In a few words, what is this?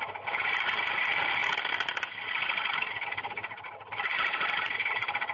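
electric motor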